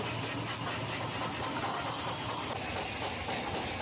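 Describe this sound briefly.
Loud, steady mechanical din of machinery running, with dense rattling throughout.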